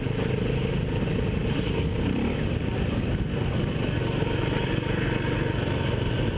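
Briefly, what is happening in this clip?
Enduro motorcycle engine running hard under way, heard from the bike itself, mixed with wind rush over the microphone.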